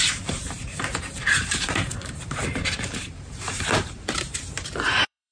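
Paper and plastic album packaging handled close by: faint rustling and crinkling with a few sharp short ticks, the loudest about four seconds in. The sound cuts off suddenly to dead silence near the end.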